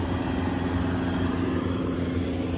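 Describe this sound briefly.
Yanmar AW82 combine harvester's diesel engine and threshing machinery running steadily under load while harvesting rice.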